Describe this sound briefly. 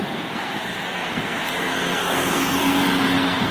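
Steady street noise.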